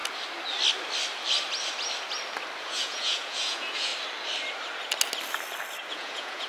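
Wetland bird chorus: small birds chirping and calling over and over above a steady background hiss, with a couple of sharp clicks about five seconds in.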